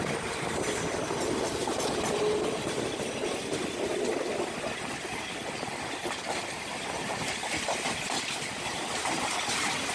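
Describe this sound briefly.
Moving passenger train heard from an open carriage window: a continuous rumble and rattle of the coaches, with repeated sharp clicks of the wheels over the rails.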